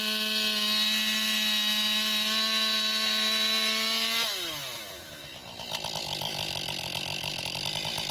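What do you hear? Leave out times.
Two-stroke chainsaw engine held at wide-open throttle with no load, running steady at the top of its revs against the rev limit.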